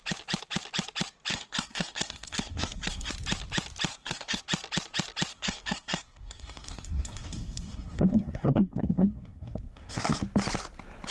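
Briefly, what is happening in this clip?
Airsoft gunfire.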